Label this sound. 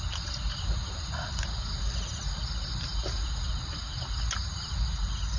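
insect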